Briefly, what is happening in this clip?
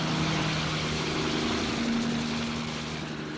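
Small bubble-canopy helicopter flying low, its engine and rotor running steadily.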